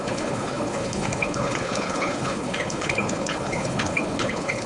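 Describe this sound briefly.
Marker pen writing on a glass board: faint scattered squeaks and light ticks as the letters are drawn, over a low steady room hiss.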